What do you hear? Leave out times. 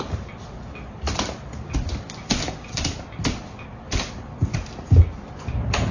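Irregular clicks, taps and knocks of a person moving about off-screen and handling things.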